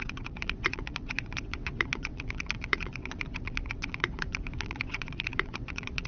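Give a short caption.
Continuous fast typing on a Monstar Aqua 67 mechanical keyboard with a transparent housing: a dense, unbroken run of keystroke clacks.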